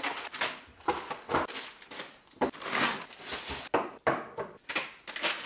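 Plastic shopping bag rustling and crinkling in irregular bursts as groceries are taken out of it and set on the kitchen bench.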